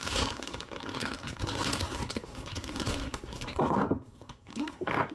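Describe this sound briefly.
Clear plastic zip-lock bag and bubble wrap crinkling as crystals are taken out and unwrapped.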